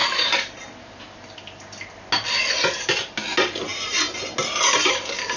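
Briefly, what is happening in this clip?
Metal spoon stirring thin orange sauce in a stainless steel pan, faint, in several short spells of scraping with a few clinks of spoon on pan between brief pauses.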